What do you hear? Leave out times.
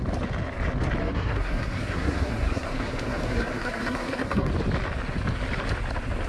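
Mountain bike riding down a dirt jump trail, heard from a camera on the rider: a steady rush of tyre rumble and moving air.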